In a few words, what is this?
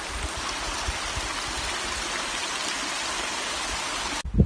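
stream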